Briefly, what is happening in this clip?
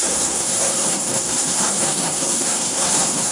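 Pressure washer spraying a jet of water onto a truck's rusty sheet-metal door, rinsing off the soapy scrub: a steady hiss of spray with a faint steady hum beneath.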